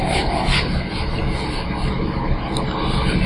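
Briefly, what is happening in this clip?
A felt whiteboard eraser rubbing back and forth across a whiteboard in faint, repeated strokes.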